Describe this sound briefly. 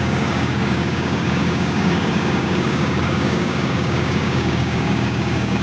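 Sonalika DI-50 RX tractor's diesel engine running at a steady speed while the tractor drives along, heard from the driver's seat.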